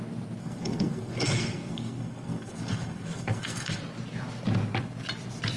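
Metal clicks and knocks from handling a hydraulic cable crimper as a cable end is seated in its crimping head and the head's latch is swung shut; a few sharp knocks, the loudest about a second in.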